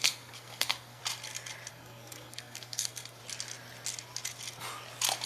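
A dog chewing and gnawing a hard plastic toy: irregular clicks and taps of teeth on plastic, a few louder ones near the end.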